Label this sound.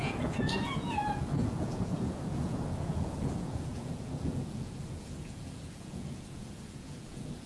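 thunder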